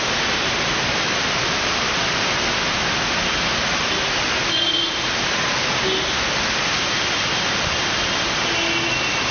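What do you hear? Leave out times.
Steady heavy rain falling, a dense even hiss.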